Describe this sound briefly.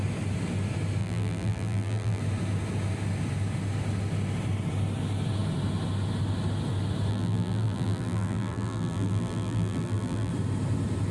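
Helicopter in flight heard from inside the cabin: a loud, steady low drone of the rotor and engine.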